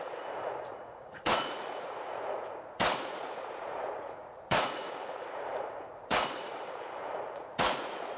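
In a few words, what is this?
pistol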